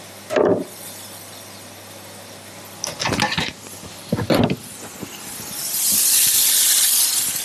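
A few knife chops and knocks on a wooden chopping board, then clinks of utensils and a pan at the stove. A hissing sizzle of chicken pan-frying swells up for a couple of seconds near the end.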